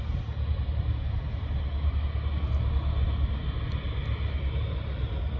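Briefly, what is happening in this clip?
Steady, heavy low rumble throughout.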